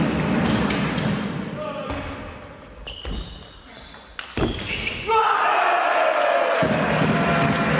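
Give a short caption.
Table tennis rally: the ball clicks sharply off the bats and the table, with short high squeaks of shoes on the court floor.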